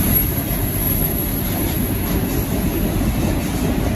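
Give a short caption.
Long container freight train rolling along the track, its wagons' wheels on the rails making a steady running noise, heard from a moving car driving alongside.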